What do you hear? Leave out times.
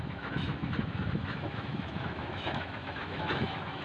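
Hidromek HMK 300 crawler excavator's diesel engine running under load while it digs, with a dense clatter of knocks and clicks from rock being worked in the pile.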